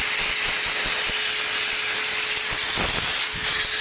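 Wagner portable electric paint sprayer's air turbine running on its higher setting, blowing a steady rush of air through the hose with a steady whine. A few soft knocks as the spray gun and hose are handled.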